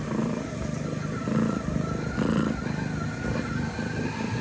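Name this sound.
cat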